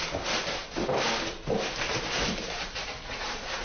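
Polystyrene foam packing and a cardboard box being handled: irregular rustles and scrapes, a few louder ones between a half and two and a half seconds in.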